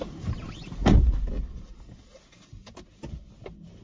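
A single loud thump about a second in, followed by a few faint clicks and rustles: handling noises inside a car cabin as someone reaches into the back seat.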